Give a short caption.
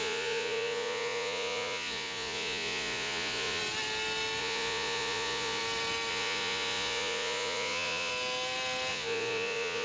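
Sportbike engine at high revs, recorded onboard.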